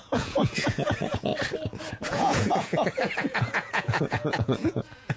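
Men laughing and chuckling in quick, breathy bursts, with a little talk mixed in.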